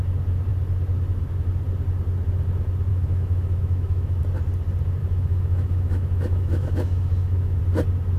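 A steady low hum or rumble, with a few faint ticks in the last few seconds.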